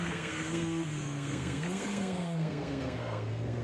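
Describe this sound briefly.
Rally car engine at high revs under hard acceleration, its pitch climbing and dropping again and again through gear changes. Tyre and gravel noise runs under it, and in two stretches the engine note fades behind that noise.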